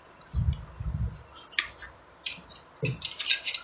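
Close eating noises as crab is eaten with the fingers: scattered wet smacks and sharp clicks, with two low dull thuds about half a second and a second in.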